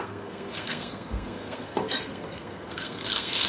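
Kitchen prep clatter: a handful of scattered knocks and clinks of utensils and dishes, with one dull thud a little under one and a half seconds in.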